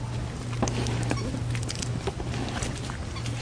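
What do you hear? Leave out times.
Scattered light taps, ticks and rustles of a nylon cast net being worked by hand on sandy ground, with live fish flapping in the mesh, over a steady low hum.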